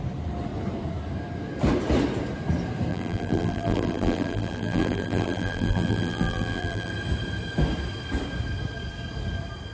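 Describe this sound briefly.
JR East E129 series electric train pulling into the station and braking to a stop: wheels knocking over rail joints, a steady high squeal and a lower whine that falls in pitch as it slows.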